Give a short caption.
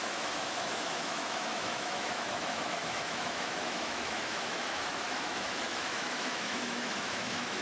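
O gauge three-rail model trains, among them Lionel F3 diesels hauling passenger cars, running on the layout: a steady whir of wheels on rail and electric motors.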